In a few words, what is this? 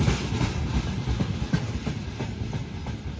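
freight train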